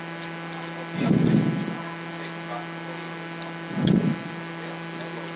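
Steady low electrical mains hum, with two brief handling sounds from work on the opened phone: a soft low scuff about a second in and a sharp tap about four seconds in.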